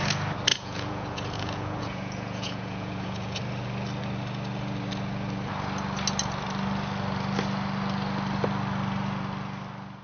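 Short-handled steel V hoe scraping and chopping through loose garden soil, with scattered sharp clicks as the blade strikes grit and small stones, over a steady low mechanical hum. The sound fades out near the end.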